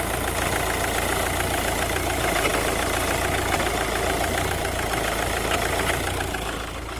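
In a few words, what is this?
diesel engine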